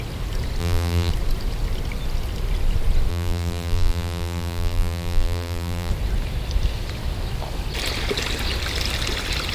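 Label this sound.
running water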